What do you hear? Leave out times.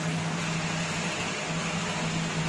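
A steady mechanical drone with an airy hiss and a constant low hum, unchanging throughout.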